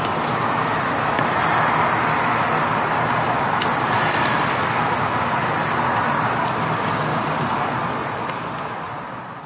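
A steady, high-pitched insect trill, like a cricket, held over a constant background hiss and low hum, fading out near the end.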